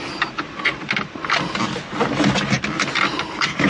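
Plastic dash trim panel of a Ford F-150 being handled and seated on the centre stack: irregular clicks, taps and scrapes of hard plastic, the sharpest a couple of clicks about a second in and a cluster around three seconds in.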